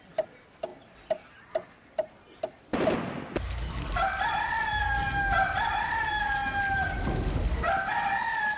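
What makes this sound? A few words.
rooster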